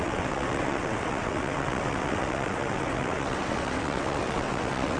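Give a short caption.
River water rushing, a loud and steady wash of noise with no breaks.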